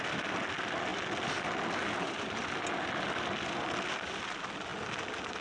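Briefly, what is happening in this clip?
Cannondale mountain bike rolling downhill on a dry dirt single-track trail: a steady crunching hiss of tyres on dirt and small stones, dotted with small clicks and rattles from the bike.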